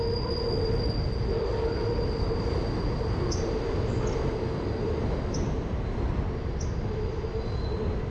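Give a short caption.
Steady heavy rumble of wind and road traffic on a moving bicycle's microphone.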